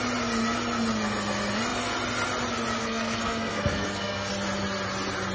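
Remote-control truck's simulated engine sound idling: a steady low hum on one held pitch that dips slightly a couple of times.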